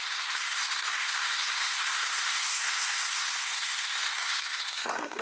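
Water pouring out of an upturned plastic gallon jug and splashing over a hand onto a plastic tabletop, a steady hiss that stops about five seconds in.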